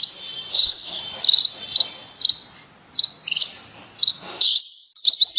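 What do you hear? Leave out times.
Munia lure calls.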